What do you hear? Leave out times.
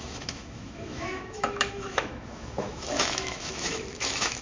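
Small plastic bag crinkling as a microscope eyepiece is unwrapped by hand.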